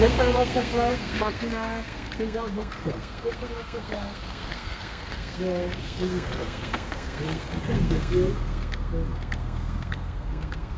Moravska, Vinohrady, Prag - signals of pedestrian lights, passers-by. [I used Olympus LS-11 with binaural microphones Soundman OKM II AVPOP A3]
Prague-Prague, Czech Republic